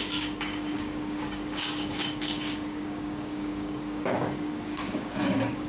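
Glass bottles handled and set down on a wooden table: scattered light clinks and clicks, then a sharper knock a little past halfway and a few more near the end, over a faint steady hum.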